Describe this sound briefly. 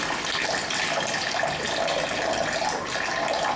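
A stream of water poured into a hot karahi, splashing into onion-spice paste fried in mustard oil until the oil has separated.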